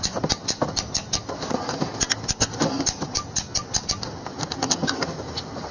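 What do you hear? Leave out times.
Ratcheting torque wrench clicking as it tightens water pump bolts on the final torque pass to 228 inch-pounds (19 ft-lb). Sharp clicks come in short quick runs with pauses between strokes.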